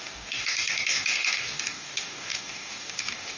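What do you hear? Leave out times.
Handling of a copier's plastic paper feed unit while its rollers are wiped with a cloth: scattered light clicks, taps and short scrapes of plastic parts.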